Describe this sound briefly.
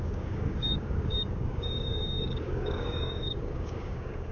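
Handheld metal-detector pinpointer probing the soil: two short high beeps.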